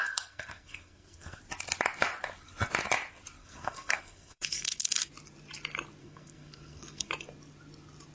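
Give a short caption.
A person biting into and chewing crunchy food.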